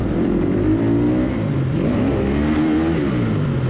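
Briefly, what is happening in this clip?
Motocross bike engine at riding speed, revved hard and backed off again and again through the corners and jumps.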